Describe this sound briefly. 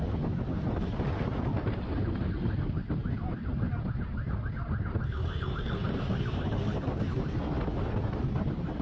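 Wind rushing over the microphone mixed with a motorcycle engine running while riding at speed.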